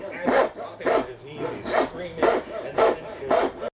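Backsaw cutting down into the end of a 1x12 board, rasping strokes at about two a second. The sound cuts off abruptly near the end.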